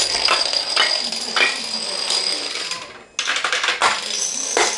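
Plastic Domino Rally dominoes toppling in a chain on a wooden floor: a rapid clatter of small clicks with a few louder knocks. It breaks off for a moment about three seconds in, then carries on.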